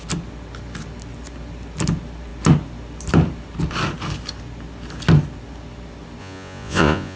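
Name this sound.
slime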